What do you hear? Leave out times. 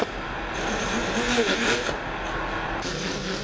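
Motors and propellers of a two-propeller drone (a quadcopter with two arms cut off) buzzing, their pitch swinging up and down as the unstable vehicle fails to fly.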